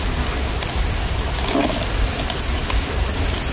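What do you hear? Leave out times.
Hands handling wet banana-trunk sheaths and leaves: scattered clicks, rustles and soft splashes.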